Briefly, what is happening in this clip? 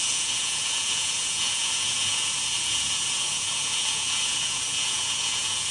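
Plasma cutter arc cutting through 12 mm steel plate: a loud, steady hiss that holds without a break.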